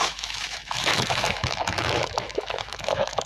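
Irregular crinkling and rustling from hands handling something on the table, continuing for about three seconds after a brief word at the start.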